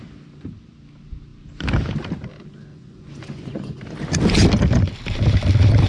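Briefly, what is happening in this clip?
Baitcasting reel being cranked hard, with rod and hand knocks close to the microphone, while a hooked fish is fought from a kayak.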